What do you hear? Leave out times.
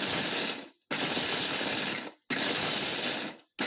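Novena 1200-watt mixer grinder run on pulse, its blades smashing turmeric in a stainless steel grinding jar with a coarse rattle.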